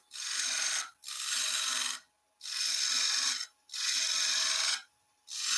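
A woodturning tool cutting into a spinning wooden staircase spindle on a lathe. It makes about six short hissing cuts, each about a second long, with brief pauses between them, as a fillet and bead are formed.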